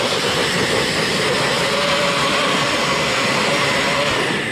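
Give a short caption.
Electric RC rock crawlers' motors and gear drives whining steadily as they climb a dirt slope.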